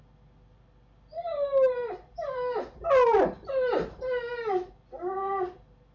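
An animal's high-pitched whining cries: about six separate calls, mostly sliding down in pitch, starting about a second in and stopping about a second before the end.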